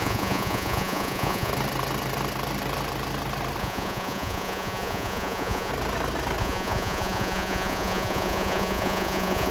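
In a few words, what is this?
tractor engine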